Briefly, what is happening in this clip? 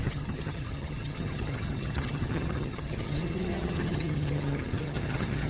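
Electric mountain bike descending a dirt forest trail at speed: wind buffeting the camera microphone and tyres rumbling over the ground.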